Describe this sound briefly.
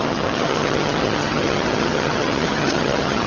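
Steady rush of falling and running water from a forest waterfall and creek.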